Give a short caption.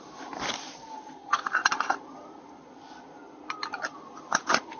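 Rustling, scraping and clicking of a car interior being searched by hand.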